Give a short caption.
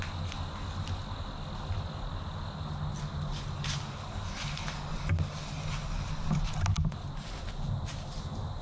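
Scattered crunching footsteps in dry leaf litter. They come more often as time goes on.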